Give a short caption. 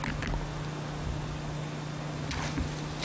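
Footsteps through low bog shrubs and sedges on a sphagnum mat.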